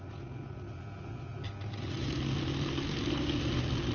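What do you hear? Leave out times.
RANEW 130 zigzag embroidery machine stitching steadily.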